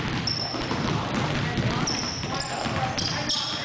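Sneakers squeaking on a hardwood gym floor and a basketball bouncing during a pickup game, with voices in the echoing gym. The short, high squeaks come more often in the second half.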